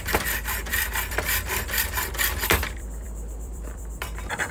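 Hacksaw cutting through the threaded end of a metal bolt clamped in a bench vise, in steady back-and-forth strokes of about two a second. The sawing eases off about three seconds in and picks up again, louder, near the end.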